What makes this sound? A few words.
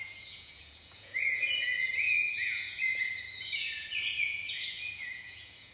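bird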